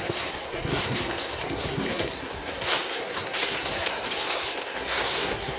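Thin plastic bag crinkling and rustling as it is handled, with many small crackles.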